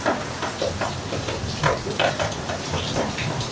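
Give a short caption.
Rain falling, with irregular drops ticking and tapping close by.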